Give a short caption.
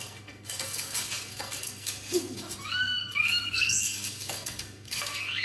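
A young pet monkey giving short, high-pitched squeaks.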